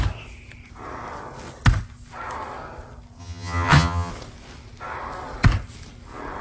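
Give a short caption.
Axe splitting a willow round.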